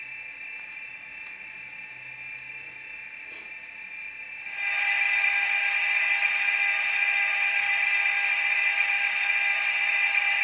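Sound decoder of a Trix H0 model DB class 147 TRAXX AC3 electric locomotive playing the standing loco's electric sounds through its small built-in speaker: a steady hum of several tones that jumps much louder about four and a half seconds in, as another sound function comes on.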